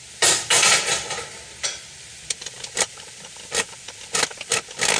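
Sliced mushrooms and onions being stirred with a wooden spoon in a hot skillet. There is a loud scraping burst about half a second in, then scattered short clicks and scrapes, with a denser run near the end.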